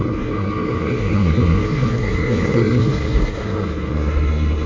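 Koleje Mazowieckie electric multiple unit moving along the platform close by: a steady low rumble of wheels and running gear, with a faint electric whine above it.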